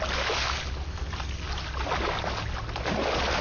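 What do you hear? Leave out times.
Water splashing in several bursts as a Siamese carp thrashes in a landing net and is let go into the lake, over a steady low rumble.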